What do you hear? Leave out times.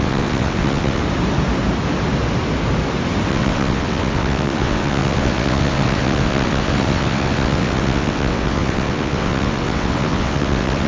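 Palovit waterfall and the mountain stream below it rushing: a steady, unbroken sound of falling water.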